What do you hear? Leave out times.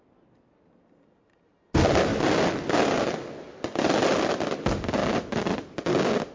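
Aerial firework shells bursting overhead.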